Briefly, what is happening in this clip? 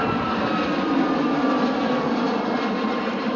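Boeing 737 jet taking off and climbing past.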